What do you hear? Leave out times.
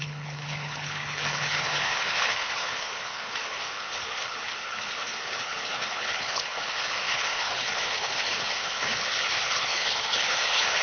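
Rivarossi HO-scale Big Boy model locomotive running on the track.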